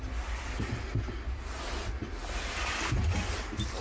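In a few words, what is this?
clicks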